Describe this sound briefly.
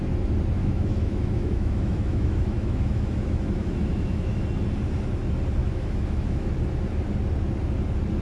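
Deep, steady rumble of a large passenger ferry's engines and propellers as it manoeuvres away from the pier.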